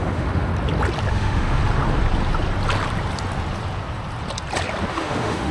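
Kayak paddle strokes in calm canal water, the blade dipping and splashing every couple of seconds over a steady low rumble.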